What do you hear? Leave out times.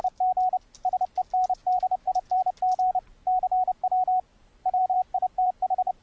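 Morse code from the CW Term keyboard program running in DOSBox.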